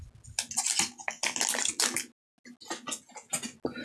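Light clicks and crinkles of trading cards and a foil booster pack being handled, a busy run of small crackles in the first half and a few scattered ones near the end.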